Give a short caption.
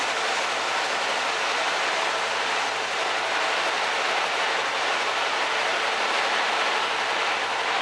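A steam-hauled train of coaches running past close by along the platform, behind British Railways Standard Class 7 'Britannia' locomotive 70013: a steady loud rumble and rattle of wheels on the rails.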